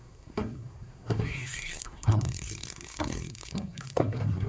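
Spinning reel being wound in while a fish is played on a bent rod, its gears clicking, with a low knock about once a second.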